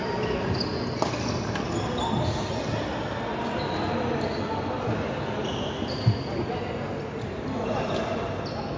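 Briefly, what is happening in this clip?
Badminton being played on a wooden indoor court: sharp cracks of rackets hitting the shuttlecock and short squeaks of shoes on the floor, over indistinct voices echoing in a large hall.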